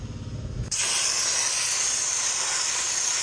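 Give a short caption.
Dry ice blasting gun spraying a loud, steady hiss of compressed air and dry ice against a car's underside to clean off grime.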